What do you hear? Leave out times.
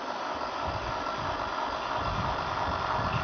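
Heng Long 1/16 scale RC Panzer III running across grass.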